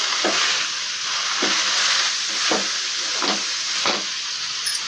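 Wooden spatula stirring and turning cooked rice in a metal kadai, over a steady frying sizzle, with about five short knocks and scrapes of the spatula against the pan.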